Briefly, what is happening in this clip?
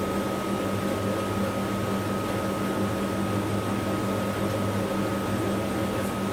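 Steady machine hum, like a room fan or air conditioner, with a thin constant whine above it.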